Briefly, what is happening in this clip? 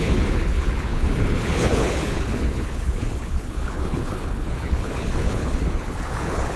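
Small waves breaking and washing up over a sandy shore.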